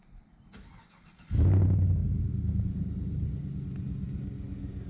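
A pickup truck engine starting about one and a half seconds in, with a brief surge, then idling with a steady low rumble.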